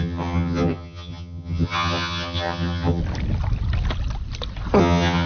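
Wind rumbling on the microphone over small knocks and water sounds from a fishing kayak. About five seconds in comes a short falling tone.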